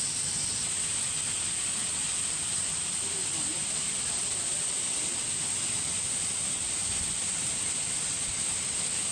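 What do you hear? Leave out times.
Evaporative condenser of an ice-plant refrigeration system running: a steady rush of cooling water spraying and falling through the unit, with a high hiss.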